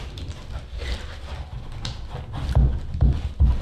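Plastic-wrapped telescope being pulled out of its foam insert in a cardboard box: rustling plastic, then several dull knocks in the last second and a half as the tube bumps against the foam and box.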